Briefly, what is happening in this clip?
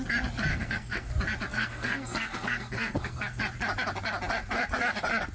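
Domestic ducks quacking in a rapid, continuous series, with scattered short knocks mixed in.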